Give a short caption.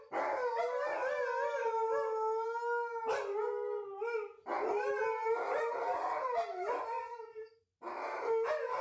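Alaskan malamutes howling: long, loud howls that waver in pitch, with more than one voice at once.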